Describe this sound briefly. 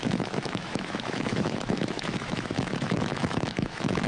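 Heavy rain falling steadily, a continuous rushing noise with no letup.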